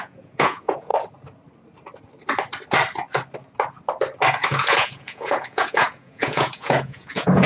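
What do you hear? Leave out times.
Trading cards and cardboard card boxes being handled: short irregular bursts of rustling, scraping and crinkling, busiest in two stretches.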